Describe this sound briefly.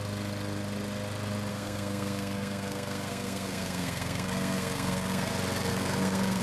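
Lawn mower engine on a remote-controlled mower robot running steadily.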